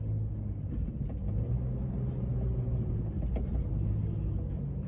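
Jeep Cherokee XJ engine and drivetrain running under way, heard from inside the cab as a steady low drone while the Jeep drives over a sandy trail.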